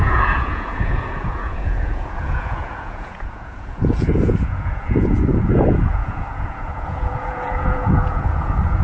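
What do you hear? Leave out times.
Wind buffeting the microphone in uneven gusts, with a faint steady engine drone in the distance.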